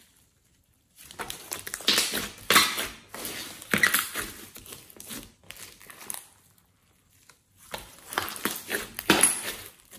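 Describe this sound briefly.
A large batch of glossy slime being squeezed, folded and stretched by hand: sticky squishing with many small pops of trapped air, in about five bursts separated by short pauses.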